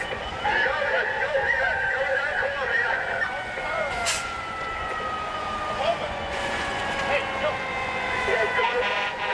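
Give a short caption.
Fireground commotion: voices over fire apparatus.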